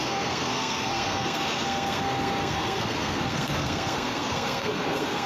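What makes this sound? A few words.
street ambience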